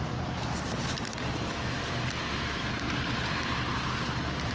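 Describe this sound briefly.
Steady car cabin noise from a moving car: engine hum and road noise.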